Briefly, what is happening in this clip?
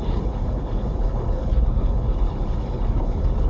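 Car driving slowly, heard from inside the cabin: a steady low rumble of engine and tyre noise.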